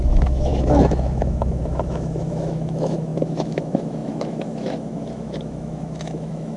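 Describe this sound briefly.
Steady hum of a distant engine, with scattered footsteps and small scrapes.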